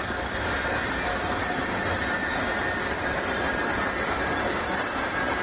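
Freight cars of a mixed manifest train, mainly loaded gondolas, rolling past close by. A steady, loud rumble and rattle of steel wheels on rail, with a thin, high, steady squeal of wheels over it.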